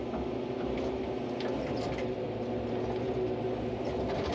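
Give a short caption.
Hydraulic excavator's diesel engine running steadily under working load as the bucket works at a rock slab. Scattered knocks of the bucket on rock.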